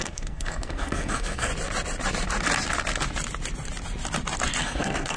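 A plastic flour packet crinkling and rustling as it is handled, with irregular small crackles and one sharper crackle about two and a half seconds in.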